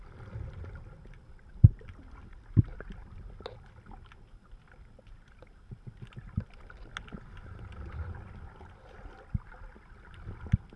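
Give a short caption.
Muffled underwater noise picked up by a camera in its housing, with irregular gurgling bursts, loudest about a quarter to half way through, and scattered sharp clicks.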